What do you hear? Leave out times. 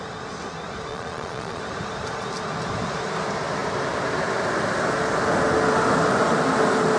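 South Western Railway third-rail electric multiple unit drawing slowly past.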